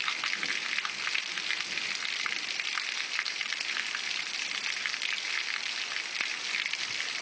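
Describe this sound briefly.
Heavy rain falling in a steady hiss, thick with the patter of individual drops.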